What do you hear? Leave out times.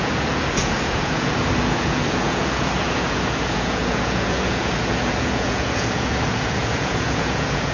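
Steady city street noise of road traffic, with the faint hum of a passing engine and a few small clicks.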